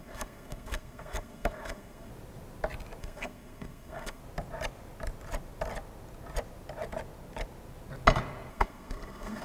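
Metal spatula scraping and tapping on a glass plate as wet soil is worked into a smooth paste for a liquid-limit test: an irregular run of short clicks and scrapes, with one louder knock about seven and a half seconds in.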